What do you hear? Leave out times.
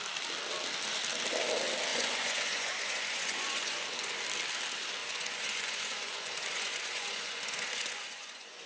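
Model train, a locomotive hauling a long rake of passenger coaches, rolling over the track and turnouts: a steady rattling hiss of wheels on rail.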